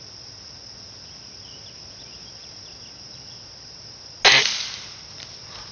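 A single shot from a rebuilt Stoeger X10 .177 spring-piston air rifle about four and a half seconds in: a sharp crack that dies away over about half a second.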